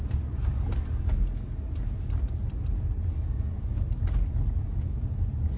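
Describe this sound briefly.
Car driving along a street heard from inside the cabin: a steady low rumble of engine and road noise, with a few faint clicks.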